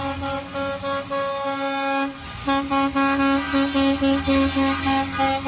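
School bus horns honking as a line of buses drives past. One tone is held for about two seconds, then after a brief break it comes as a string of quick repeated toots, with a low rumble underneath.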